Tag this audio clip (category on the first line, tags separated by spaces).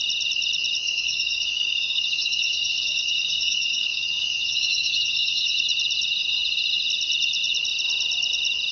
Soundscapes > Nature
ambience crickets field-recording insects korea night rural summer yeongdong